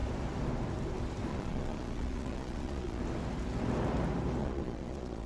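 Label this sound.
thunderstorm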